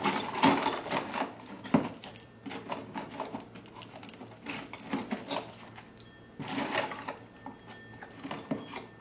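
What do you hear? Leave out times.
Small metallic clicks and scraping from handwork on a flattened silver wire tip, coming in quick bursts.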